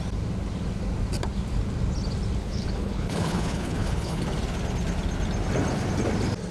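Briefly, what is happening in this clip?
Street traffic and engine noise: a steady low engine rumble.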